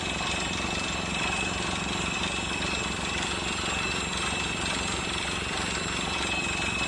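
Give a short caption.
MW200 crawler water well drilling rig drilling with its down-the-hole air hammer: a fast, steady, rattling hammering over the running engine.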